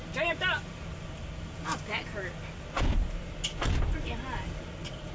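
Two car doors slamming shut, heard from inside the SUV's cabin, one a little under a second after the other.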